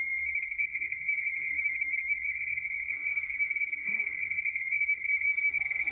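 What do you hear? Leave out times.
Baudot radio teletype (RTTY) signal of the W1AW ARRL bulletin, 170 Hz shift, heard through a Yaesu FTdx10 receiver on 80 meters: a steady pair of high tones warbling rapidly back and forth as the characters are sent. A strong, stable signal that the radio decodes cleanly.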